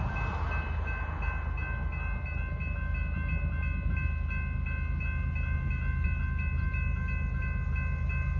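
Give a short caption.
A freight train of covered hopper cars rolling past with a steady low rumble, while a grade-crossing bell rings at an even beat.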